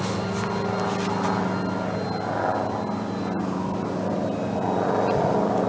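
Electric RC warbird (FMS 1700 mm Corsair) flying overhead: a steady, faint drone of its brushless motor and propeller, growing a little louder near the end.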